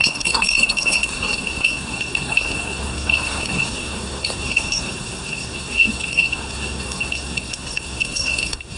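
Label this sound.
dog bell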